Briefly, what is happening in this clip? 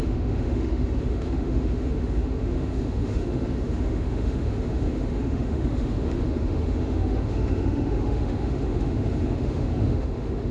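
Steady road noise inside a car's cabin at highway speed: an even, low rumble of tyres and engine that does not change.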